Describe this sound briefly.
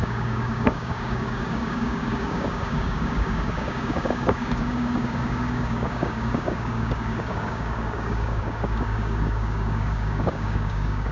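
Car driving along a road: a steady low engine hum and road noise.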